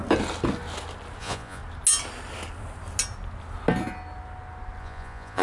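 Scattered metal clanks and clinks as a metal push handle is handled and fitted onto a sawmill carriage's uprights. The sharpest clink comes about one and a half seconds in, and a knock about three and a half seconds in leaves a short ringing tone.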